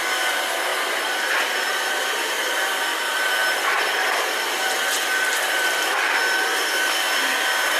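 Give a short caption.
Cordless stick vacuum running steadily over a rug, a constant high whine over the rush of its suction, with faint ticks now and then.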